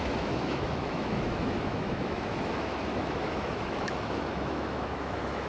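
Shallow Gulf surf washing in over the sand, a steady hiss of small breaking waves, with one faint click about three and a half seconds in.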